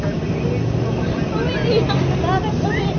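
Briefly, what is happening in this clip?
Indistinct chatter of people walking through an airport jet bridge over a steady low rumble.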